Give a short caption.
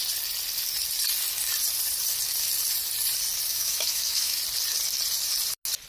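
Potato and tomato slices and white cubes sizzling in hot oil in a frying pan on a portable gas stove, a steady high hiss with occasional sharp ticks.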